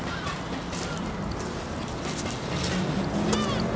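Footsteps on the gravel ballast of a railway track, a steady walking pace over a low steady hum, with a few short high squeals near the end.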